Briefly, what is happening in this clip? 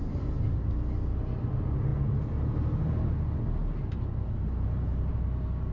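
Mercedes Actros truck's diesel engine and road noise running steadily as heard inside the cab.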